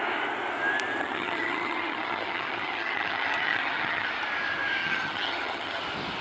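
Airbus A319 airliner on final approach, its twin jet engines running with a steady rushing noise and a high whine that rises a little and then falls away. One sharp click about a second in.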